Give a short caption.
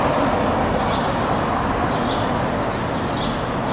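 A TTC T-1 subway train running away along the track, a steady rumble of steel wheels on rail.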